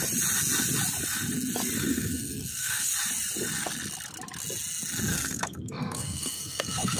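Fishing reel clicking and whirring in a rapid ratchet while a hooked fish is played on a bent rod.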